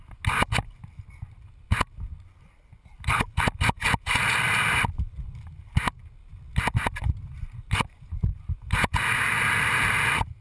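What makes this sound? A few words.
water hose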